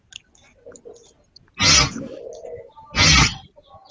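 A few faint clicks, then two short, loud bursts of breathy noise about a second and a half apart, the first trailing off into a faint hum.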